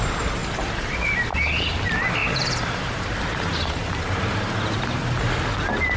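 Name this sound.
bird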